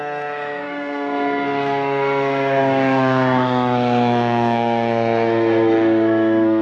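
Engine of a giant-scale radio-control Spitfire model flying past overhead: a steady engine note that grows louder and slides down in pitch as the plane passes, from about two and a half seconds in.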